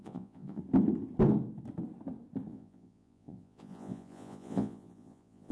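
Hands rummaging through frozen food in a plastic freezer drawer: hard frozen packages knocking against each other and the drawer several times, with plastic bags and cling film rustling between the knocks.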